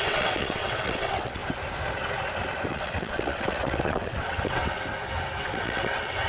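Gusty wind buffeting the microphone in an irregular low rumble, over choppy water lapping at the boat's hull and the dock.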